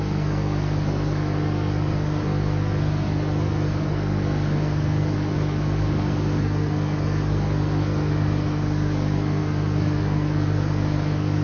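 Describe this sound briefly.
Steady electrical mains hum over an even hiss, unchanging throughout, with no working sounds in it.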